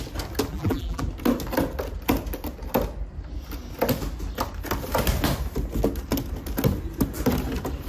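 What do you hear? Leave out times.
Turkish tumbler pigeons cooing in a small loft, with scattered clicks and taps throughout.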